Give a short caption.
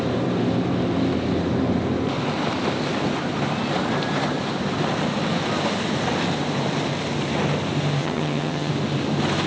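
Motorboat engines running through the inlet over steady surf and wind noise on the microphone.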